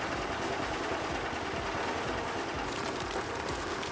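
Concrete mixer emptying wet concrete into a wheelbarrow: a loud, gritty rattling rush of the mix tumbling out of the drum, growing brighter about three seconds in.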